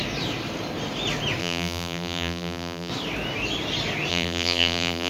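Small birds chirping: many short, overlapping high chirps over a steady low background hiss.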